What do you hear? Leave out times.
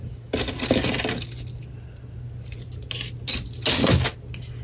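Metal chain jewelry clinking and jangling in several short bursts as it is handled, with a copper chain bracelet set down on a hard tabletop.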